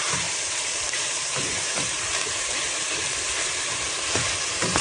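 Ground meat and diced onion sizzling steadily in hot oil in a metal pan as they are sautéed. A spatula stirs the meat, with a few faint knocks against the pan.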